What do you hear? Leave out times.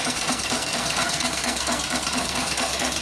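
Small single-cylinder live steam engine with an 8-inch flywheel and flyball governor running steadily on steam from a coal-fired vertical boiler, its strokes making an even, rapid knocking rhythm.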